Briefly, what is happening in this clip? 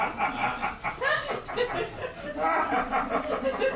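Small audience laughing and chuckling after a punchline, the laughter slowly dying down.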